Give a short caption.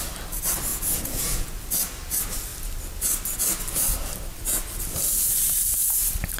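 Fineliner pen drawing lines on paper.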